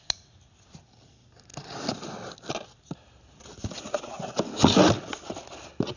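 Cardboard box being torn open by hand: irregular tearing and rustling of the flaps, loudest a little past the middle, with a few sharp knocks near the end.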